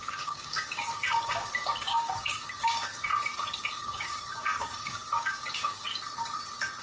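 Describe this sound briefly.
Tabletop ceramic cascade fountain, water trickling from jar to jar in a continuous run of small irregular drips and plinks. Faint.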